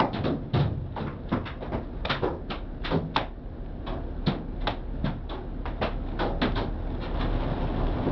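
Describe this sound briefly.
Hailstones striking the car's roof and windshield, heard from inside the car.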